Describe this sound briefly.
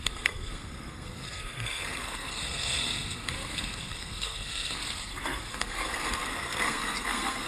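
Snowboards sliding over packed snow: a scraping hiss that swells and fades as the edges carve each turn. Wind buffets the microphone with a low rumble throughout.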